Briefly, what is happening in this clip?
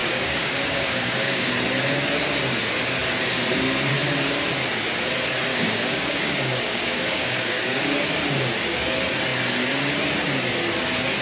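Vax Commercial VCU-03C upright bagged vacuum cleaner running steadily while being pushed back and forth over carpet, its motor pitch wavering slightly up and down with the strokes.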